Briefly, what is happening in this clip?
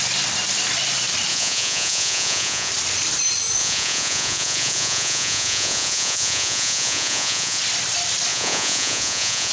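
Heavy rain falling steadily: an even hiss with a dense patter of drops.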